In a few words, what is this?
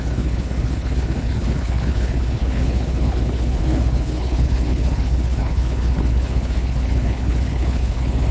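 truck engine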